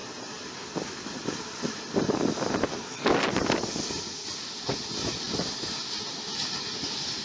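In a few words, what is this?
freight train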